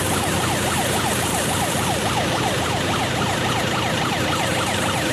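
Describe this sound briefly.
Diesel engines of excavators idling steadily.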